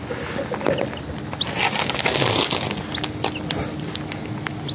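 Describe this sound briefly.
Muscovy ducklings and a chick giving short, high peeps now and then, among light clicks and rustles of their feet and beaks on gravel.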